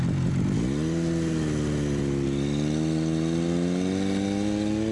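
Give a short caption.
Buran snowmobile's two-stroke engine running under way.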